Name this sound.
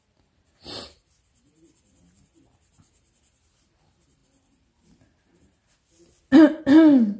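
cough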